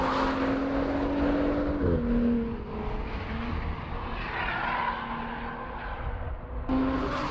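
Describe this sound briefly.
Audi S5 Cabriolet prototype's engine running hard at high revs as the car drives past.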